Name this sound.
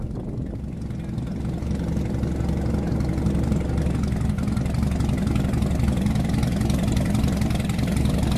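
boat engine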